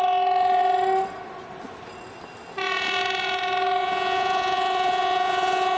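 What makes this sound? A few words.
train horn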